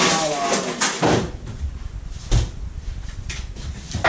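Knocks and thuds of kitchen cupboards and drawers being opened and shut. The loudest knock comes about a second in, with others at about two and a half and four seconds.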